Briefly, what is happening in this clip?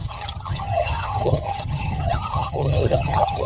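Water running from a tank tap and splashing as glass tea glasses and a plastic tray are rinsed by hand.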